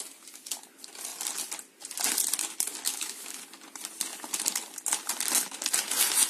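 Clear plastic bag crinkling as hands handle and unwrap it: a few scattered crackles, then dense crinkling from about two seconds in.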